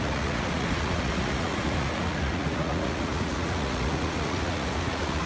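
Steady rushing of a fast mountain river over rocks.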